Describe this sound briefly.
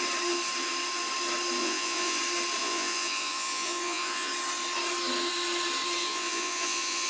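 Small spindle motor of a 3018 desktop CNC router whining steadily as a 1/8-inch end mill carves lettering into a wooden sign board.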